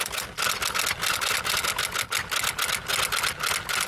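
Rapid, slightly uneven clicking of typing keystrokes, about seven strikes a second.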